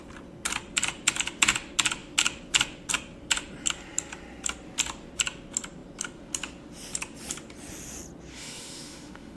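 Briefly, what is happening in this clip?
Typing on a computer keyboard: runs of rapid key clicks that stop and start, with short pauses between bursts, over a faint steady hum.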